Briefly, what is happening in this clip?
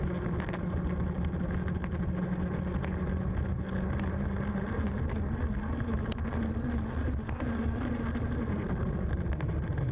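HPI Baja 5B 1:5 scale RC buggy's two-stroke petrol engine running at high revs with a steady pitch.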